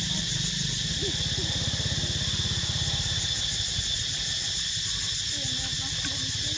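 Steady insect chorus, a high buzz with a fine pulsing, over a steady low rumble with a rapid flutter.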